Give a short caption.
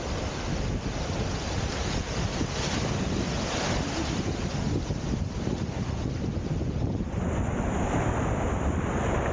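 Small waves washing up and draining back over sand in the shallows, with steady wind rumble on the microphone.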